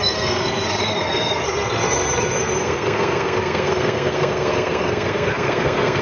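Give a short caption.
1998 NovaBus RTS-06 transit bus running steadily at idle with a constant drone and whine, heard close from outside the bus.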